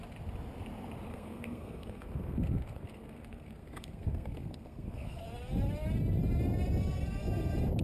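Cyclone 360 W electric-bike motor, driving through the bicycle's gears, whines briefly near the start and then whines rising in pitch as the bike speeds up a little past halfway. Wind rushes on the microphone from then on, and there are a few sharp clicks.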